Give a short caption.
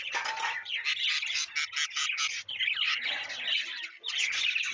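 Budgerigars chattering and squawking without a break, a dense mix of rapid chirps and harsh calls.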